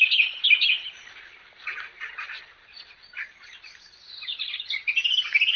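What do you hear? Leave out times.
Birds chirping and singing in phrases of quick repeated notes and trills, broken by short pauses.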